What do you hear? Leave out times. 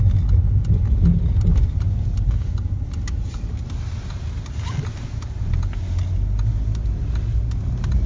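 A car driving.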